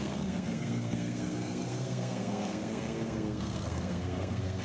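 Several small demolition derby cars' engines running and revving together, their pitch rising and falling, with a sharp knock near the end.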